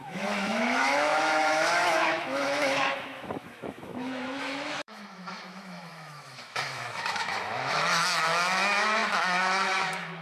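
Rally car engine revving hard, its pitch climbing and dropping as it changes gear. An abrupt cut about five seconds in, then another stretch of hard-revving rally engine rising and falling.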